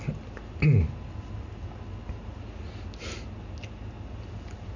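A man's short wordless vocal sound about a second in, then a quick breath a little after three seconds, over a steady low hum of room tone.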